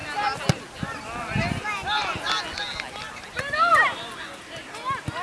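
Distant shouts and calls of players and spectators during a football match, with a couple of sharp knocks, the first about half a second in.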